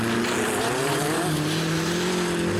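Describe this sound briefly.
Bilcross race cars' engines revving hard and easing off through a corner, several engines at once.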